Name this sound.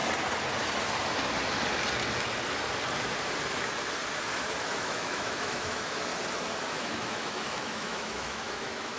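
model train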